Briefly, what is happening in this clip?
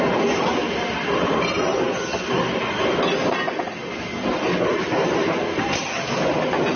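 Factory machinery running steadily with a dense clattering noise, broken by a few sharp metallic clicks.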